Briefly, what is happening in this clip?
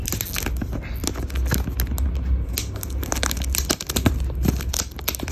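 Wrapping on a perfume box being torn open and crinkled by hand: irregular tearing, rustling and crackling of the paper.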